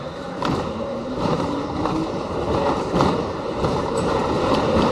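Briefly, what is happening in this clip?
R68 subway train running through a station: steady wheel and rail noise that grows louder, with several sharp clacks from rail joints and a short rising motor whine.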